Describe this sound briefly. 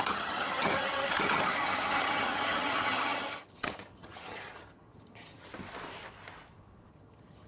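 Handmade hard candy being cut and handled.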